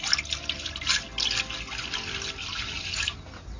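Water pouring in a thin stream into an empty stainless steel pot, splashing on the metal bottom. The pouring stops about two and a half seconds in.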